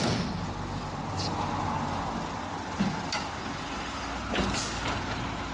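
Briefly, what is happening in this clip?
Frameless 10 mm tempered-glass accordion panels being slid along their track and folded, with a series of sharp clicks and knocks as the panels move and meet.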